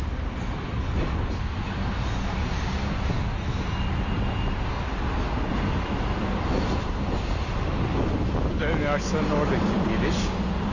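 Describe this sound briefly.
Busy street ambience on a walking camera: a steady low rumble of road traffic.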